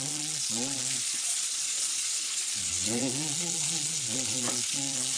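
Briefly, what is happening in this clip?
Peeled shrimp frying in a nonstick pan, a steady loud sizzle, while a plastic spatula stirs and turns them.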